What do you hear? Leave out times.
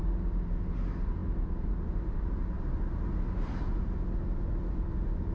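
Car driving along a road, heard from inside the cabin: steady low engine and tyre rumble with a faint steady high tone.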